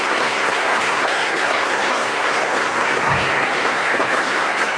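Audience applauding, a steady dense clapping that holds at full strength throughout.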